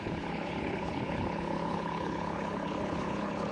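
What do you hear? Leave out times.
Small sailing yacht's auxiliary engine running as the boat motors past with its sails down.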